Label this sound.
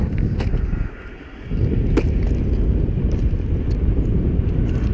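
wind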